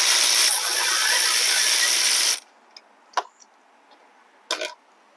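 Cordless electric ratchet with a 10 mm socket running for about two and a half seconds, spinning out the bolt that holds the air box, louder in the first moment and then cutting off. A few light clicks of tools follow.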